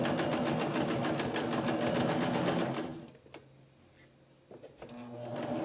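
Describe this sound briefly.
Electric domestic sewing machine running in spells as it top-stitches fabric, its needle stroking rapidly.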